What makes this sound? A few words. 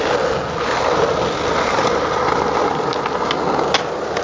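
skateboard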